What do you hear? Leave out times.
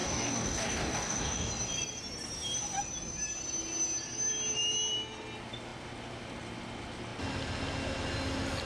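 Amtrak passenger train rolling slowly past the platform, its steel wheels squealing with a steady high-pitched note over the rumble of the cars.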